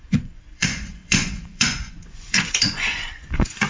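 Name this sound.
hammer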